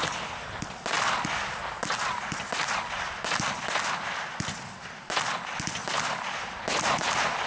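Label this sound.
fireworks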